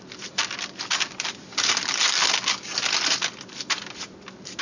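Parchment paper crinkling and rustling on a metal sheet pan as hands pat and shape a raw meatloaf on it, with irregular rustles and one longer, louder burst about two seconds in.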